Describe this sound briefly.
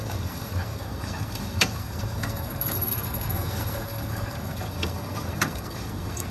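Open-sided passenger cart driving along with a steady low hum, with a few sharp clicks and rattles during the ride.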